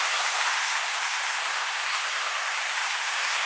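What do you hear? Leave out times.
Lake Superior waves breaking and washing over a pebble shore.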